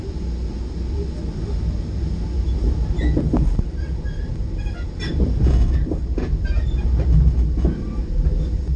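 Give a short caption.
Inside a moving Virginia Railway Express Gallery IV bilevel commuter car: the steady low rumble of the car running on the rails.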